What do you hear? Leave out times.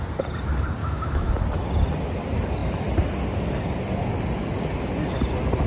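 Insects chirring, a steady high pulsing drone, over a low rumble on the microphone, with a few faint ticks.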